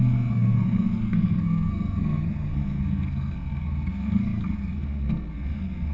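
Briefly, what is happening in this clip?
Kawasaki sport motorcycle engine under way.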